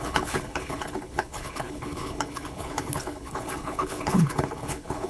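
Small, irregular clicks, taps and light scraping of tiny miniature-kit pieces being handled and pressed into place by fingers. About four seconds in, a brief low hum of a voice drops in pitch.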